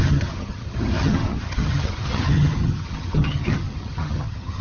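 Slow footsteps, a low dull thud about once a second, on the floor of a small room.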